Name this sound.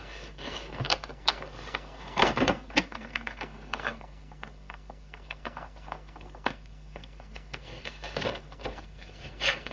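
packaging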